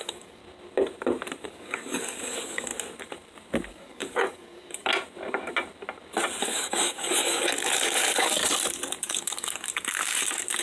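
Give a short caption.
Cardboard and plastic packaging being handled: a hard plastic case is slid out of a cardboard box and a plastic bag crinkles, with many short clicks and knocks.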